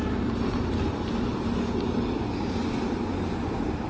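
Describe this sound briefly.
Steady low rumble of a large container ship under way.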